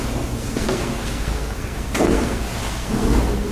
short walk in Rundale park museum